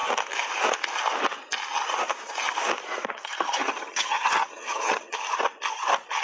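Metal spoon scraping and digging through pink blended shaved ice in a plastic tub, a dense grainy crunching made of many quick strokes as a big spoonful is scooped up.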